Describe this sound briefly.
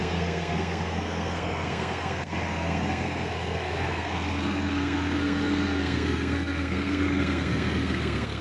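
Sonalika DI 50 RX tractor's diesel engine running steadily as it pulls an implement through a flooded, muddy paddy field.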